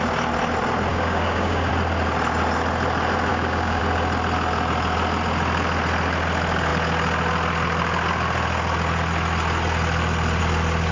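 Second-gen Dodge Ram's 24-valve Cummins 5.9-litre inline-six turbodiesel running steadily at a low idle as the truck creeps out. The sound is loud and unchanging, with no revving, and it stops abruptly near the end.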